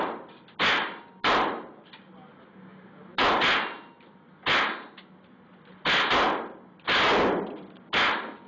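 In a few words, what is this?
rifle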